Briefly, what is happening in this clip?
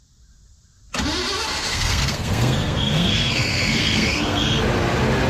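1982 Ford F-150 engine starting after sitting for about six weeks.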